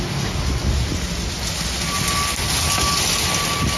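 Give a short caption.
Street ambience: a fluctuating low rumble of wind on the microphone over the steady hiss of city traffic.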